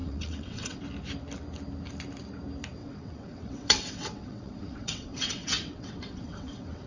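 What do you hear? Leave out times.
Thin aluminium leaf-shaped cake molds clinking as they are handled and set down in a perforated stainless steel steamer tray.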